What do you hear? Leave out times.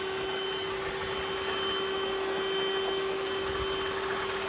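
Cordless stick vacuum cleaner: a few sharp clicks and knocks as it is handled.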